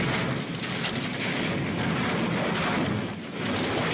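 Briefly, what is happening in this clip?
A car crashing end over end down a rocky hillside: a continuous rumbling crash of metal and tumbling rock, with brief lulls between the impacts.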